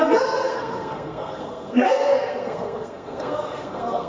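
Two short, loud shouts about two seconds apart, each trailing off in the echo of a large sports hall.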